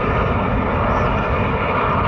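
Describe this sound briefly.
Aircraft engine running as the aircraft flies past.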